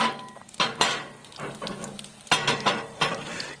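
Cast iron waffle iron clanking against the grill grate as it is handled, several sharp metal knocks, one with a brief ring, over a steady sizzle of food cooking on the hot grill.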